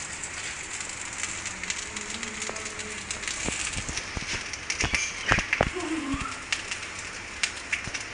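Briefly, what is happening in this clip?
Light crackling and sizzling of beef steaks cooking on a hot tawa.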